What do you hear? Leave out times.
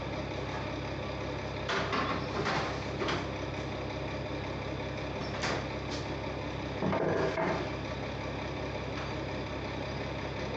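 Heavy diesel tipper lorry idling steadily.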